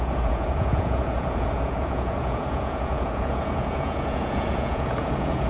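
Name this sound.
mini monster truck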